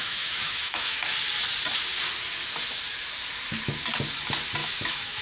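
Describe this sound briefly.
Fish pieces frying in a pan with a steady sizzle.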